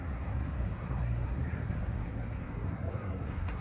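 Steady low rumble and hiss of open-air riverside ambience, the sort made by wind on the microphone and distant city traffic, with no clear single event in it.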